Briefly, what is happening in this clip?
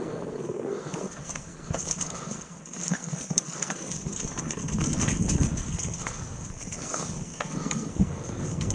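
Retro downhill mountain bike riding a leaf-covered dirt trail: wind rushing over the microphone, tyres rumbling over the ground and the bike knocking and rattling over bumps.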